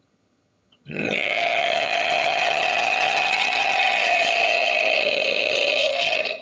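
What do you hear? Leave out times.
A man's high extreme-metal scream shaped into a tunnel.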